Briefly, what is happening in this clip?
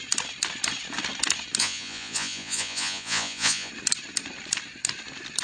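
Motorized toy trains running, with a steady high motor whine and rapid, uneven clicking from their wheels and gears.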